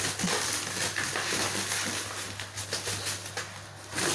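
Clear plastic film wrapped around a cardboard box crinkling and rustling under a person's hands, in short irregular crackles.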